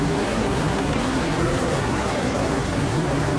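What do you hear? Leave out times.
Rushing airflow noise on an RC model Corsair's onboard camera in flight, with the model's motor and propeller humming steadily underneath.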